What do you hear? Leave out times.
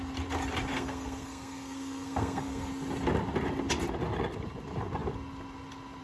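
Rear-loader garbage truck running at the curb.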